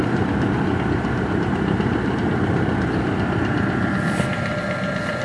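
Vintage 1940s–50s Buffalo Forge belt-driven attic fan running: the electric motor drives the shaft and large blades through a pulley belt, giving a steady low hum and whir. Its blades are not yet balanced.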